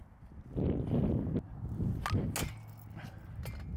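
Easton POP one-piece slowpitch softball bat striking a pitched ball: a sharp crack a little past two seconds in, then a second fainter crack right after, with a low rustling noise before it.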